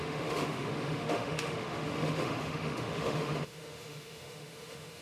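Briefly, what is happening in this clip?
Wooden spatula stirring soaked rice and water in an enamelled cast-iron pot on a hob, with faint scrapes over a steady hum.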